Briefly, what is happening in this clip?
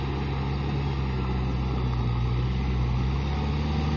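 Kubota M6040 SU tractor's diesel engine running steadily under load while cultivating wet paddy mud.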